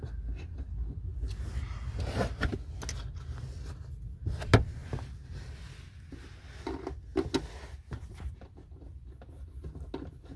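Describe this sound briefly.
Scattered small metallic clicks, knocks and rustles of a hand lining up and starting the airbag module's bolts by hand, over a steady low rumble.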